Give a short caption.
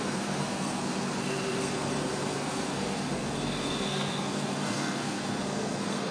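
Steady background noise with a constant low hum and no speech.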